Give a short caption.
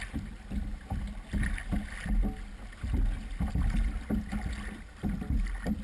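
Seawater slapping and knocking irregularly against a plastic kayak hull over a low rumble.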